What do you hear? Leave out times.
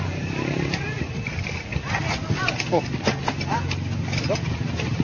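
Vehicle engine running steadily at low speed, with clicks and knocks from the vehicle jolting over a rough dirt road.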